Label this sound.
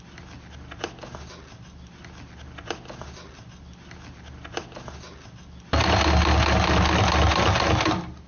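sewing machine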